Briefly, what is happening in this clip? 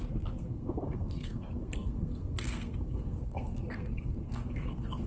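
Close-up eating sounds of a man biting and chewing crunchy hard-shell tacos: scattered soft crunches of the shell.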